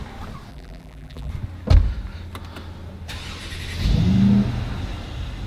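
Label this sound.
car engine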